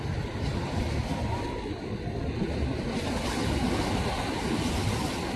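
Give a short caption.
Rough surf breaking and churning as a large motor yacht ploughs through the waves, with wind gusting on the microphone.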